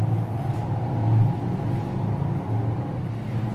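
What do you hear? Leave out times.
A steady low background hum, with no distinct events.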